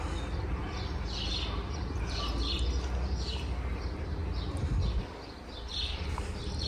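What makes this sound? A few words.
bird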